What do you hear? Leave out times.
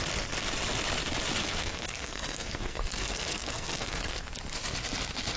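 Clear plastic zip-top bag crinkling and rustling as dehydrated spaghetti is shaken out of it into a stainless steel pot.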